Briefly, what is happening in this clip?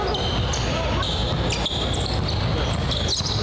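Live basketball game sound in a large gym: the ball bouncing on the hardwood court in sharp knocks, with voices of players and spectators echoing through the hall.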